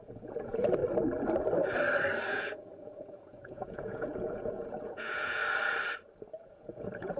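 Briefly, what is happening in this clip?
Scuba diver breathing through a regulator in an OTS Guardian full-face mask.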